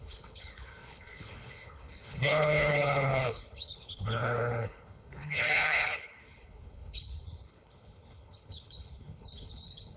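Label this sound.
sheep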